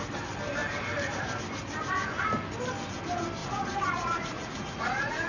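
An agate gemstone rubbed by hand back and forth on very fine 5000-grit sandpaper laid over cloth: a soft, rhythmic scratchy rubbing of the fine polishing stage.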